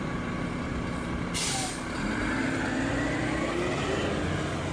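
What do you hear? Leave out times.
Mack LEU garbage truck with a Leach rear-loader body: the cart tipper bangs as it dumps recycling carts, over the diesel engine running.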